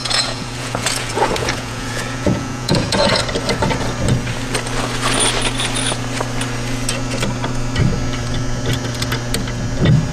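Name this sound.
metal hardware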